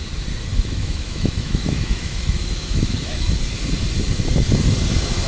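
Jet airliner's engines running at taxi power: a steady whine and hiss that grows a little louder near the end, with gusty wind rumbling on the microphone.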